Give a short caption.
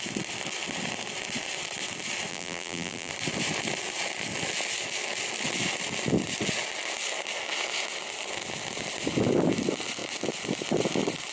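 Stick-welding arc from a Miller Dynasty 300 crackling steadily.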